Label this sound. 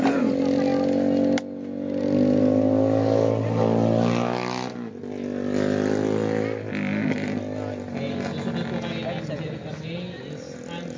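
engine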